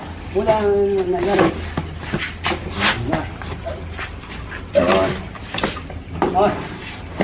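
Several people's voices in short Vietnamese calls and remarks, with a few light knocks between them and a low steady hum underneath.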